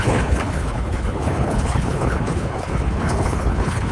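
Open-sided shuttle vehicle driving, its engine and road noise a steady loud rumble, with wind buffeting the microphone through the open sides.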